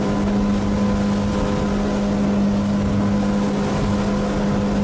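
Motorboat running at speed, heard from on board: a steady engine drone over a constant rush of wind and water.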